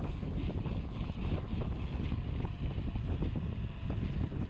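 Wind buffeting the microphone of a handlebar-mounted camera on a mountain bike riding a rough dirt track, with a steady low rumble and frequent small rattles and knocks from the bike over the bumps.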